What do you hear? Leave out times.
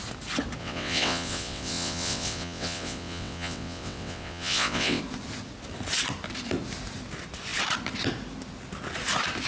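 A Magic.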